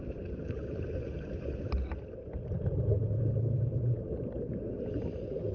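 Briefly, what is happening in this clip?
Underwater sound of scuba breathing through a regulator, heard muffled through the camera housing.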